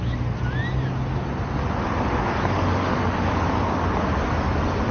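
Steady road traffic noise: vehicle engines humming and tyres rushing on the road, growing slightly louder after about two seconds.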